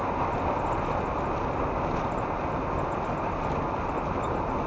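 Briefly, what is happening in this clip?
Steady road and tyre noise of a car at motorway speed, picked up by a dashcam inside the vehicle, with a few short sharp knocks scattered through it.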